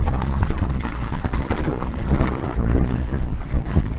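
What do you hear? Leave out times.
Mountain bike ridden fast down a dirt forest singletrack: wind buffeting the camera microphone over tyres rolling on dirt and leaves, with frequent knocks and rattles from the bike over the rough trail.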